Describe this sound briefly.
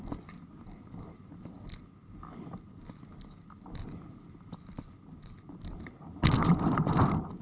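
Windsurf board sailing on water, heard through an onboard action camera.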